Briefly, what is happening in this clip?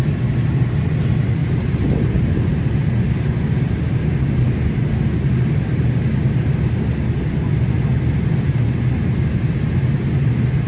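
Airliner cabin noise heard from a window seat during descent: a steady low hum of the jet engines and rushing airflow.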